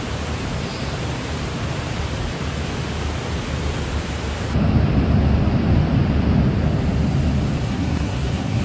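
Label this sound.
river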